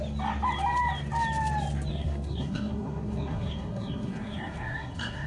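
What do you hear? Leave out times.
Roosters crowing repeatedly.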